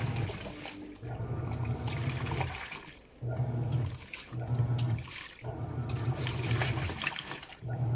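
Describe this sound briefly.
Panasonic 16 kg top-load washing machine agitating a load of jeans in soapy water at a low water level.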